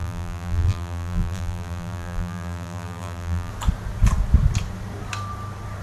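A person eating fish cakes: chewing and mouth sounds with scattered sharp clicks and taps, some bunched together about three and a half to four and a half seconds in, over a steady low hum.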